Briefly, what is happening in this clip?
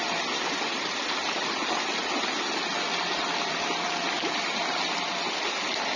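Shallow, fast stream rushing and burbling over rocks: a steady noise of running water that never lets up.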